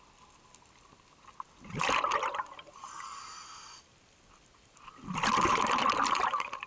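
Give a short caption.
Scuba diver breathing through a regulator underwater.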